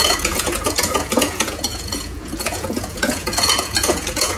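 Wire whisk stirring a thick semolina batter in a glass bowl, its metal wires clicking and scraping against the glass in quick, irregular strokes.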